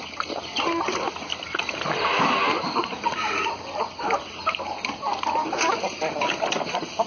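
A sow eating wet mash from a tub, with many quick smacking and chewing clicks, while hens cluck close by.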